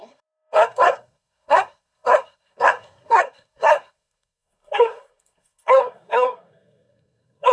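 A dog barking about a dozen times in short, separate barks, some in quick pairs.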